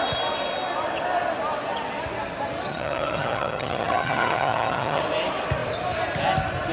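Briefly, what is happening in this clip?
Sports-hall din around a volleyball court: indistinct chatter and calls from players and spectators, with balls bouncing and knocking and short high squeaks, echoing in a large hall.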